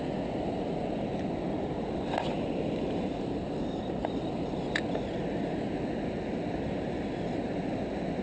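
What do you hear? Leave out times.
Steady low rumble of wind buffeting the microphone.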